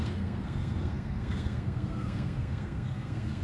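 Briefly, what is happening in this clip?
Volvo D9B six-cylinder diesel and Voith automatic driveline of an articulated city bus, heard from inside the cabin.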